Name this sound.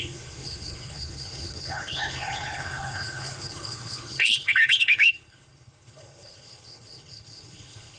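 bulbul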